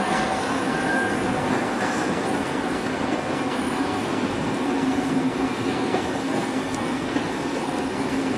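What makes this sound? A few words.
passenger train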